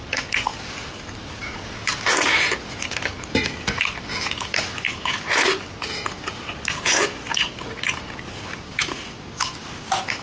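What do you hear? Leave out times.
Close-miked eating sounds: irregular chewing and mouth smacks as rice and pork curry are eaten by hand, with fingers scraping a metal plate.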